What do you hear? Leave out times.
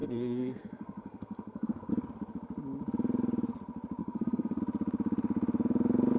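Motorcycle engine heard from the rider's seat while riding, its note rising and falling with the throttle.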